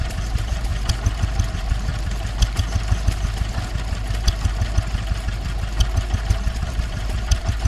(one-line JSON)
{"title": "Woodcote Steam Rally Oxford Rd, Reading, UK - Old Petrol Water Pump at Woodcote Steam Rally", "date": "2019-07-14 15:34:00", "description": "An old petrol-driven water pump. Sony M10 homemade primo array.", "latitude": "51.54", "longitude": "-1.07", "altitude": "156", "timezone": "Europe/London"}